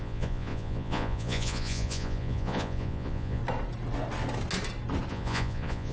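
Light clinks and knocks from handling at a top-loading washing machine as laundry is loaded into it, over a steady low electrical hum.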